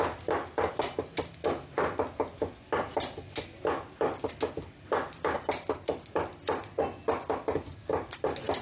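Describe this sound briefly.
Two metal spatula blades chopping kokoreç on a steel griddle.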